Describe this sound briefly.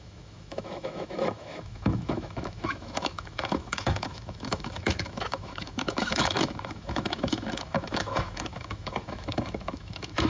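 Trading cards and their foil pack wrappers being handled: a busy run of small clicks, taps and crinkling, with a few sharper knocks, after a quieter start.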